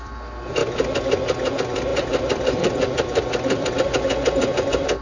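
Singer electric sewing machine running a zigzag stitch over a seam allowance to finish the raw edge, a rapid, even run of needle strokes. It starts about a second in and stops shortly before the end.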